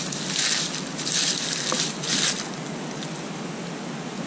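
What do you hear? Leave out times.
Irregular crunching footsteps through dry fallen leaves, in uneven bursts.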